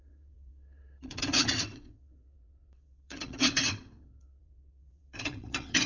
Sound effects > Objects / House appliances
CERMHndl-Samsung Galaxy Smartphone, CU Plate, Ceramic, Pull Out of Stack, X4 Nicholas Judy TDC
Pulling a ceramic plate out of a ceramic plate stack. Four times.
foley, out